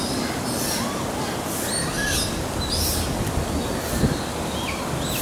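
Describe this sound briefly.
Outdoor ambience with birds chirping: short high chirps and brief falling whistles repeating throughout.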